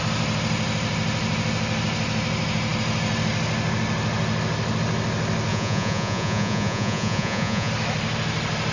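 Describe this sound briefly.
An engine running steadily at idle, a low, even drone.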